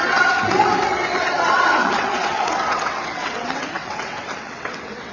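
Crowd voices calling out, with some applause.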